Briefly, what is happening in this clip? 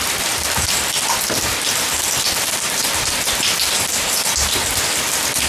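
Steady rain falling, with many separate drop hits heard close by.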